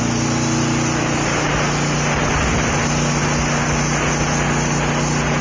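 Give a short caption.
Soda blaster spraying sodium bicarbonate through its nozzle onto a rock and mortar fireplace: a loud, steady hiss of air and abrasive without a break.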